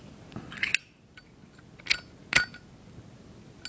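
Metal lighter cases clinking against each other as they are handled: three sharp metallic clinks in the first three seconds and a fainter one near the end.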